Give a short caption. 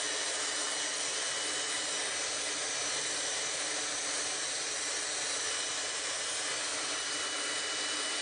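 Dyson Supersonic hair dryer running steadily on its medium fan and medium heat setting: an even rush of blown air with a thin high whine over it.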